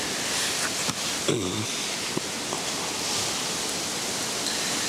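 Steady rushing wind noise, with a sharp click about a second in and a brief low vocal sound just after.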